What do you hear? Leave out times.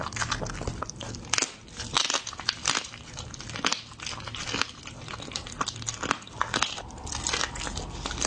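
A dog biting and chewing raw chicken and other raw food: a dense, irregular run of crunches and wet chewing.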